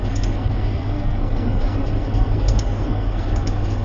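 A few light computer mouse clicks, mostly in quick pairs, about a third of a second in and again around three seconds in, over a low steady hum.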